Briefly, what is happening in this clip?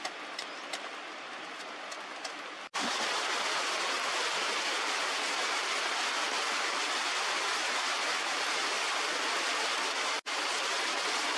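Heavy rain pouring steadily on foliage as a dense, even hiss.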